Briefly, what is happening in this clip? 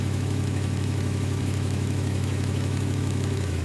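Boom-crane truck engine running steadily while the hydraulic crane lifts and lowers a truck cab.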